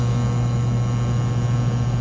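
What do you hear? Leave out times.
TIG welder arc.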